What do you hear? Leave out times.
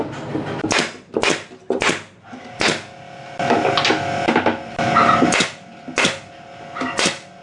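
Pneumatic nail gun firing nails into plywood and timber formwork: dozens of sharp shots at irregular intervals, sometimes two in quick succession.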